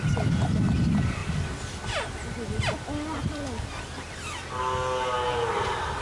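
A young Khillar calf bawls once near the end, a drawn-out call held steady for about a second and a half, while it is restrained for nose piercing. A low rumble runs through the first second.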